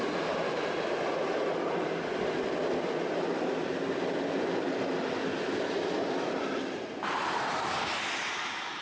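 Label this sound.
steam train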